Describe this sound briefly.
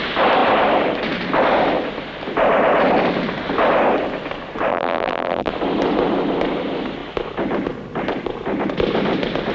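Gunfire on a film soundtrack.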